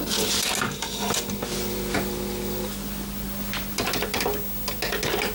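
Keystrokes on a computer keyboard: a run of quick typing at the start and another from about four seconds in, over a low steady hum.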